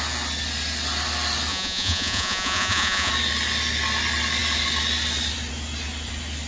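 Steady low hum of a motor running, with faint high whining tones over an even background noise.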